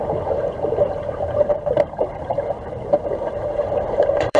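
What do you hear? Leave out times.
Underwater swimming-pool noise picked up by a submerged camera.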